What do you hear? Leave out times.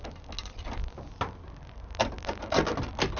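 Welded steel chain of a homemade truck mirror bracket clinking and rattling as it is handled, over a low steady hum.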